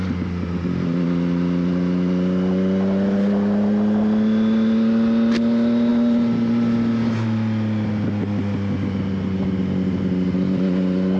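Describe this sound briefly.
Yamaha Tracer 900GT's 847 cc inline-three engine through an Akrapovic exhaust, pulling hard. The engine note climbs and drops sharply at each of three upshifts, climbs again.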